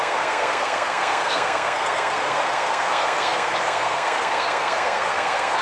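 Steady outdoor background hiss with several faint, thin, rising bird chirps scattered through it, more of them in the second half.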